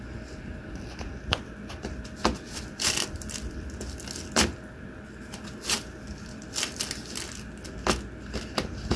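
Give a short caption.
A cat moving inside a nylon play tunnel, the crinkly fabric rustling and crackling in short, irregular crinkles.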